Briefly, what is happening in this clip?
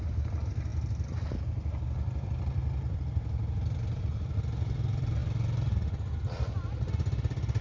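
Several quad bike (ATV) engines running as the quads ride past one after another, a steady low engine drone.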